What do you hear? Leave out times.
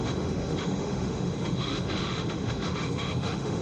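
Freight train of covered hopper cars rolling past at a grade crossing: a steady rumble of wheels on rail, with irregular bursts of short clicks and rattles.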